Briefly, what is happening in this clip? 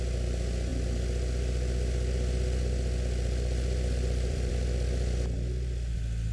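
2015 Subaru WRX's turbocharged flat-four with a muffler-delete axle-back exhaust, idling just after start-up.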